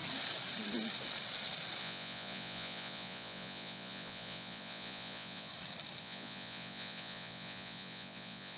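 Big gasoline-fuelled fire of piled Christmas trees burning with a steady hissing crackle that slowly gets quieter.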